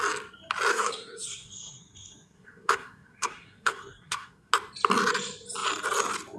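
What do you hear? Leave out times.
Metal spoon stirring and scraping a thick potato sabji in a small clay pot: a few wet stirring strokes.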